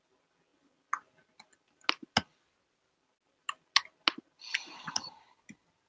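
Scattered sharp clicks from a computer mouse and keyboard, about eight in all, single and in quick pairs, with a short clatter a little past the middle.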